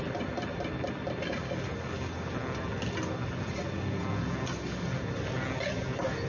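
Spatula stirring and scraping garlic and then king oyster mushroom pieces around a nonstick wok over a steady frying hiss, with a few sharp clicks of the spatula against the pan.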